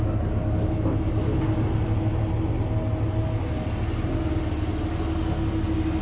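Pickup truck engine running at low speed while towing a loaded flatbed car trailer: a steady low rumble with a constant hum over it.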